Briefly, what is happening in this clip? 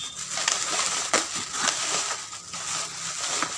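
Black plastic mailer bag crinkling and rustling as scissors snip it open and hands pull it off a foam-wrapped package, with many small sharp crackles.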